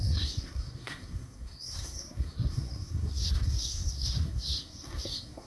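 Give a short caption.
Small birds chirping over and over, a steady stream of short high chirps.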